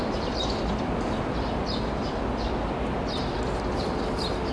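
A bird chirping repeatedly, short high chirps about every half second, over a steady low outdoor rumble.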